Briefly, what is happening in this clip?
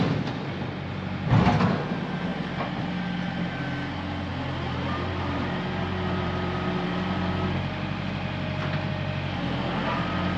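A vehicle engine running steadily throughout.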